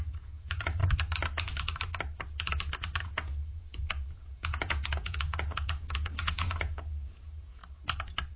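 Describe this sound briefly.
Fast typing on a Falcon Elite mechanical keyboard fitted with Akko Ocean Blue switches and Izakaya keycaps: a dense run of key clacks in bursts.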